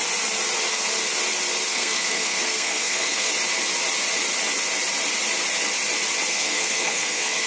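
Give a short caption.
Large vertical sawmill band saw running and ripping long planks into thin boards, a loud, steady noise without breaks.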